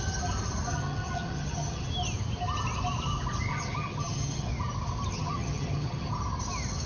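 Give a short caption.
Wild birds chirping and calling, many short whistled and gliding notes overlapping.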